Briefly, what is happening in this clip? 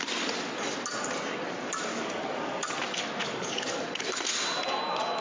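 Sabre fencing: scattered sharp metallic clicks and knocks of blades meeting and feet stamping on the metal piste, over steady background voices in a large hall.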